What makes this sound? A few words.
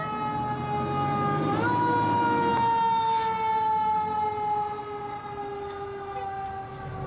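fire engine siren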